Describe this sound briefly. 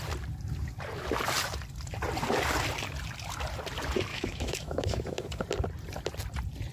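Shallow seawater sloshing and splashing while freshly gathered horn snails are washed.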